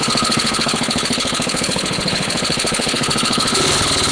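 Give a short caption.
Ungoverned 5 hp Briggs & Stratton single-cylinder engine running loud and fast.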